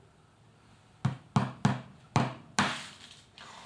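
Claw hammer driving bullet-head nails through plywood into hardwood strips: five sharp strikes in quick succession, starting about half a second in.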